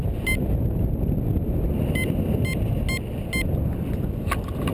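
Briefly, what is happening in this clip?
Steady rush of airflow over the microphone in paraglider flight.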